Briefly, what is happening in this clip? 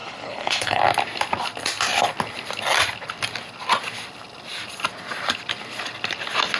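A white paperboard retail box and its paper wrap being torn open and crumpled by hand: irregular crinkling and crackling.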